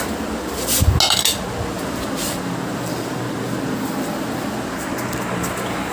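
A steel plate clinking and knocking a few times in quick succession about a second in, then only a low steady background hiss.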